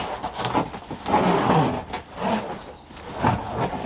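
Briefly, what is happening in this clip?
Plastic stretch-film pallet wrap rustling in short, irregular bursts as it is cut with a knife and pulled away from the bottom of a crate.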